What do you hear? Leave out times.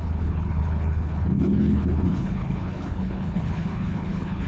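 A car engine running steadily.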